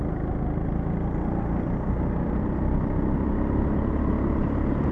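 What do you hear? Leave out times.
Go-kart engine heard onboard, running hard around a lap, its pitch rising and falling over and over as the driver accelerates and lifts for the corners.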